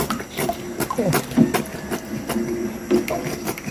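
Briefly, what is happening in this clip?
Plastic spatula stirring a pot of boiling rice-flour porridge in an aluminium pot, with scattered small taps and clicks at an irregular pace.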